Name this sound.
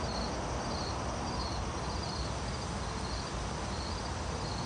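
cricket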